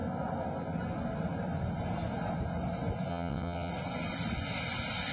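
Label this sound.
jet engine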